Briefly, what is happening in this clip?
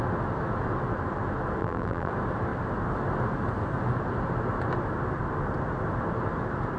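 Steady tyre and wind noise heard inside a Volkswagen Scirocco's cabin while cruising at motorway speed.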